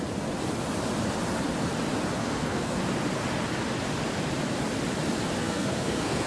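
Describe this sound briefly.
Steady rush of surf breaking on a sandy beach.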